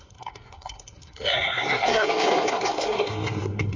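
A brief rising tone, then water splashing and spilling for about a second and a half, as a drink pours down over a person's face and shirt.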